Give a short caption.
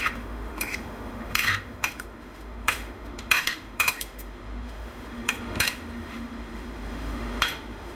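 A metal fork tossing chopped salad on a plate, clinking and scraping against it over and over.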